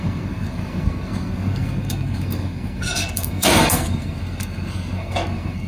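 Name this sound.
car engine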